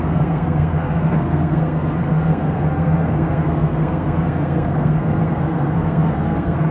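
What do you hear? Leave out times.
Steady cabin noise of a Boeing 737-700 in cruise: a constant rush of air with a low, even engine drone underneath.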